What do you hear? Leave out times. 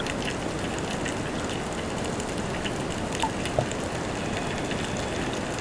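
Underwater ambience picked up by a camera in a waterproof housing.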